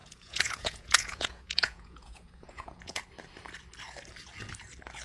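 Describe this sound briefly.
French Bulldog biting and chewing apple, with loud, irregular wet crunches.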